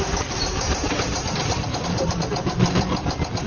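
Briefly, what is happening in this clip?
Ghost train ride car running along its track.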